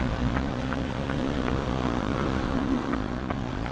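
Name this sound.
footsteps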